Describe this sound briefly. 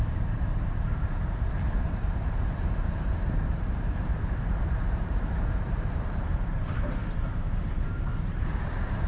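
Pickup truck engine idling steadily: a low, even rumble.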